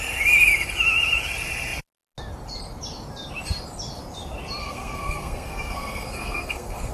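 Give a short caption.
Woodland birds chirping and singing over a low steady rumble.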